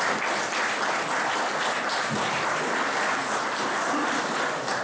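An audience applauding steadily, a dense patter of many hands clapping together.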